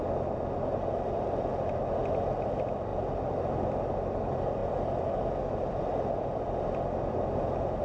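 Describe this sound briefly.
Cessna 172's piston engine and propeller droning steadily, heard from inside the cabin with rushing airflow.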